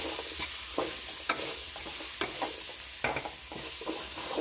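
A ladle stirring and scraping vegetables frying in a metal pot, with repeated scrapes against the pot over a steady sizzle.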